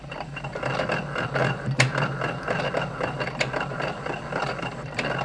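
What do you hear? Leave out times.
Metal lathe running under cut, turning a 1144 steel bar and breaking the chips into short pieces, with dense fine clicking over a steady mechanical drone. The lathe's geartrain is audibly worn, having been damaged during this job.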